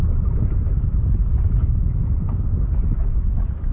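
Wind buffeting an outdoor camera microphone: a steady low rumble with no clear pitch.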